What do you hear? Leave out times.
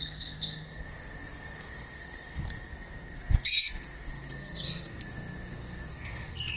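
Female papa-capim (seedeater) calling: single sharp high chirps now and then, and short runs of three to five quick falling notes, with a few light thumps of the bird moving in its cage. A faint steady high tone runs underneath.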